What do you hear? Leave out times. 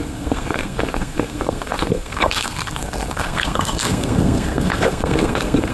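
Close-miked eating of Napoleon cake: its flaky puff-pastry layers crunching and crackling as they are bitten and chewed, with small clicks of a fork on a plate.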